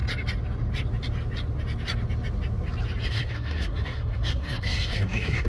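A flock of gulls calling close by, many short squawking calls one after another, over a steady low rumble.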